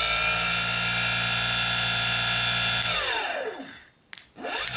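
Bosch Rotak cordless lawnmower motor, running free with no blade on its shaft. It spins up with a rising whine, runs steadily for about three seconds, then winds down as the whine falls away. A click follows near the end.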